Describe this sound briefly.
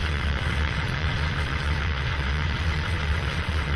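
DE10 diesel-hydraulic locomotive hauling 24-series coaches away.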